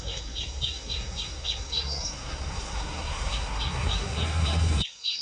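Small bird chirping over and over, about three short chirps a second, with a brief rising whistle every few seconds. Under it runs a low rumble that cuts off suddenly about five seconds in.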